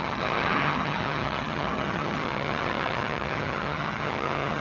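Twin-engine wide-body jet airliner at takeoff thrust as it lifts off and climbs, its engines giving a steady jet roar that swells slightly about half a second in.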